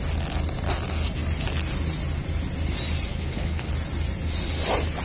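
Dry grass rustling and crackling as a puppy moves and rolls about in it, over a low steady rumble. Two brief falling squeaks, one at the start and one near the end.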